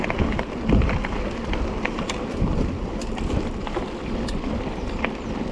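Wind buffeting the microphone as a low, steady rumble, with many scattered light clicks and rattles over it.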